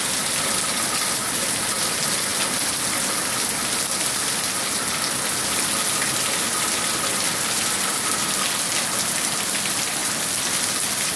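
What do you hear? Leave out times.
Steady downpour of rain falling on broad garden leaves, with runoff pouring in streams from a roof edge; an even, unbroken hiss.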